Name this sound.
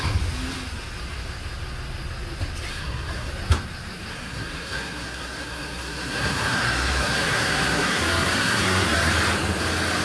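car engine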